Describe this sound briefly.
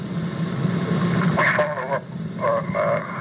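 Two men talking in an old taped interview recording, sounding muffled and dull with little treble.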